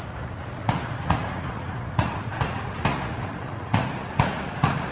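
Fireworks going off in a rapid series of sharp bangs, about two a second, each trailed by a short echo.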